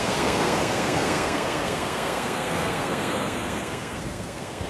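Ocean surf breaking and washing up a sandy beach, with wind on the microphone; the rush of water is loudest about a second in and then slowly eases.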